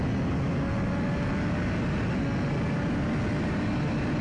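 Wind roar over a helmet microphone at highway speed, with the 2022 BMW S1000RR's inline-four engine running underneath at a steady, nearly unchanging pitch. The bike is new and in its break-in period, limited to 8,000 rpm.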